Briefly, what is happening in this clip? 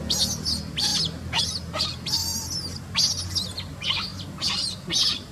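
Baby macaque squealing: a rapid, irregular string of short, high-pitched cries, many sweeping sharply up or down, over a low steady hum.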